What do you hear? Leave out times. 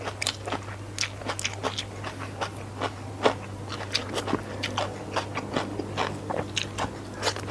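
Close-miked chewing and finger-licking: a rapid run of wet mouth clicks and lip smacks as the last mouthful is eaten and sambal is sucked off the fingers, over a steady low hum.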